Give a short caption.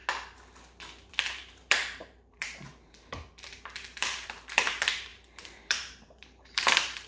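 Thin plastic 16.9 fl oz water bottle crinkling and popping as it is drained in long swigs.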